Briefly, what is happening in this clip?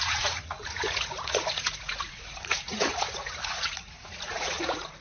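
Floodwater on a house floor splashing and sloshing in irregular bursts.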